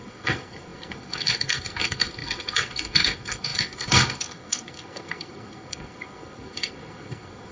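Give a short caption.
Small screws being driven back in with a precision screwdriver to secure the battery in a Dell Precision 3561 laptop.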